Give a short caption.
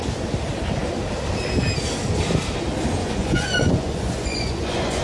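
Freight train of hopper cars rolling past, its wheels and cars rumbling steadily.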